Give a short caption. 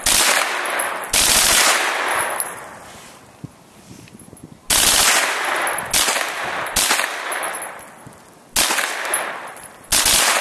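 Kel-Tec Sub-2000 carbine being bump-fired: short, rapid strings of semi-automatic shots with pauses between them, each string trailing off in echo.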